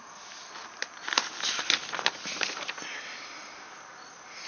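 Paper instruction sheet rustling and crackling as it is unfolded and turned, a quick run of crinkles from about one to three seconds in.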